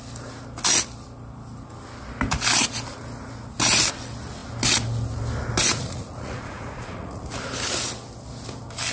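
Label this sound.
insulation raking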